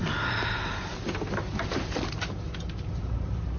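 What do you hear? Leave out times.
Footsteps and knocks on wooden boards.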